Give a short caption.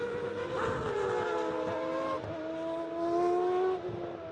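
1992 Formula 1 cars running through a corner, several naturally aspirated racing engines overlapping at high revs.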